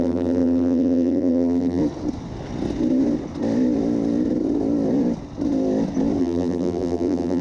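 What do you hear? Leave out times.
Enduro motorcycle engine pulling along a dirt trail, the throttle opening and closing so the engine note rises and falls in long pulls.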